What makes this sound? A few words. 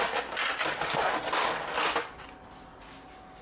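plastic wrap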